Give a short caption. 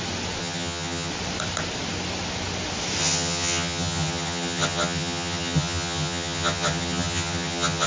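Computer mouse clicks, many in quick pairs, scattered through a steady hiss.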